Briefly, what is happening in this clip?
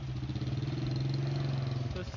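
A Honda Supra Fit's small single-cylinder four-stroke engine, fitted to a homemade reverse trike, running steadily at low speed as the trike rolls along.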